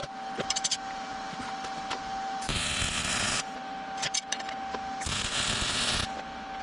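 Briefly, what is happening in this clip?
Steel being arc welded in five short bursts of crackling, hissing arc.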